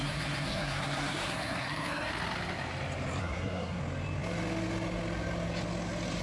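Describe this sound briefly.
Bobcat backhoe loader's diesel engine running, its pitch stepping up and down as it drives and works the loader.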